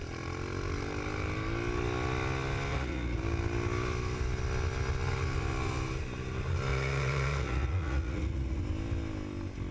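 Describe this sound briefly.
Supermoto motorcycle engine heard from the bike itself, revving up and dropping back again and again. The pitch climbs as it accelerates out of corners and falls sharply on shifts and when the throttle closes for the next turn.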